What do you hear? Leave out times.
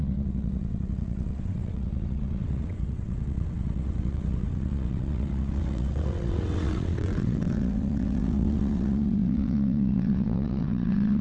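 Quad ATV engine running steadily under way, its note dipping and swelling a few times as the throttle changes.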